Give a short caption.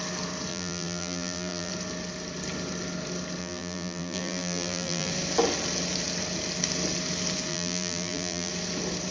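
Chopped onions sizzling in hot oil in a kadhai just after going in, stirred with a silicone spatula.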